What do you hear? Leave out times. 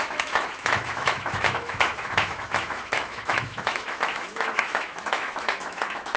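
A group of people applauding together.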